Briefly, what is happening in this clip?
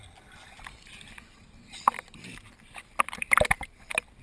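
Muffled water sounds heard from a camera held just under the lake surface: quiet sloshing with a few sharp knocks of water on the camera's housing.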